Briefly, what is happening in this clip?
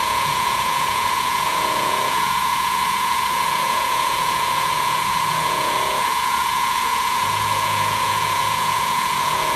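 Mini CNC machine running while it cuts a brass tube.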